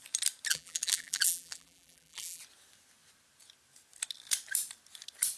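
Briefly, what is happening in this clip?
Ratcheting plastic pipe cutter squeezed on a plastic plumbing pipe while the pipe is turned.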